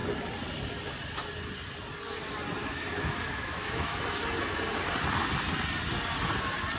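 Steady engine running from a riding lawnmower pushed out of mud by a New Holland compact track loader, whose diesel runs close behind it.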